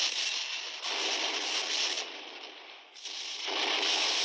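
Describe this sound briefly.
Horses neighing over a dense, continuous battle din.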